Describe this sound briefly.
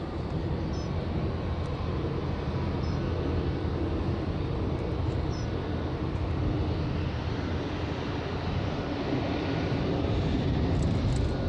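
Jet engines of an Airbus A320 airliner running at low power as it taxis along the runway.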